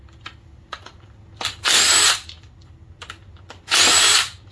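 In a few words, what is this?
power drill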